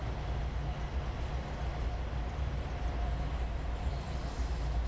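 Train rumbling along the rails: a loud, steady low rumble with a faint, steady high squeal tone above it.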